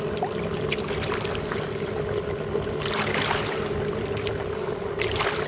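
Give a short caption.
A steady motor drone holding one pitch.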